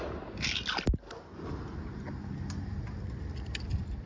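Toy cars being handled: small clicks and scrapes, with one sharp knock about a second in.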